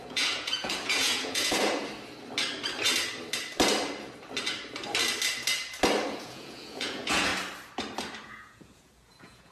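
Cable home gym working through chest-fly reps on its press arms: a metal clank about every two seconds as the weight settles at the end of each rep, with the machine moving and rustling between, dying away near the end.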